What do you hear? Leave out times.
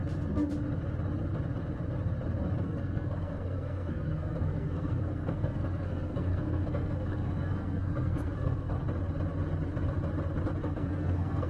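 Diesel engines of a road roller and a JCB 3DX backhoe loader running steadily at low speed, an even low drone.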